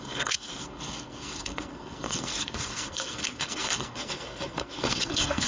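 Handling noise from a camera being adjusted on a tripod: scattered sharp clicks and knocks with rubbing and scraping in between.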